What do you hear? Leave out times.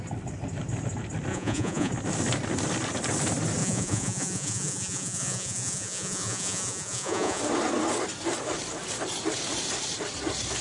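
Automatic car wash heard from inside the car: water spray hissing and drumming on the windshield and body over the low rumble of the wash machinery.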